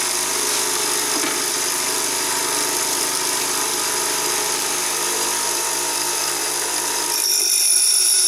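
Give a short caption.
Bench grinder running while a large HSS twist drill is held to its wheel for sharpening: a steady motor hum under a grinding hiss, the level stepping up and down abruptly several times.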